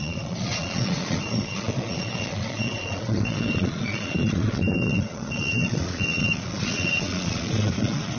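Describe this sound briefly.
Coach reversing alarm beeping steadily at one fixed pitch over the low running of the coach's diesel engine.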